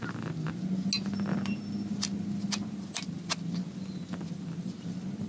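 A knife tapping against a metal tray as leafy greens are chopped on it: about six faint, sharp clicks at uneven intervals. A faint low hum runs underneath.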